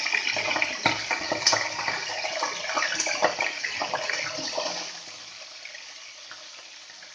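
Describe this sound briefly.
Raw chicken pieces sizzling and crackling in hot oil in a kadai.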